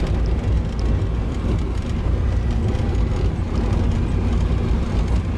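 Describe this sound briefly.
Jeep driving over a rough dirt trail, heard from inside the cab: a steady low engine and tyre rumble with frequent knocks and rattles from the bumps.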